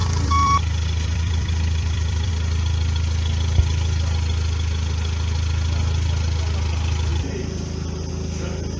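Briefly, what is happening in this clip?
Propane-fuelled forklift engine running steadily.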